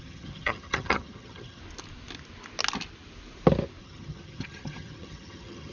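Light clicks and knocks from handling the wooden boxes of a jataí stingless-bee hive as a honey super is lifted off and set aside. There are a few small taps about half a second in, and a sharper knock about three and a half seconds in.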